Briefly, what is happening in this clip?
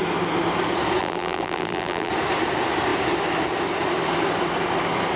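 Crown Sumo rice combine harvester running steadily while harvesting paddy: a continuous engine drone mixed with the noise of its cutting and threshing machinery.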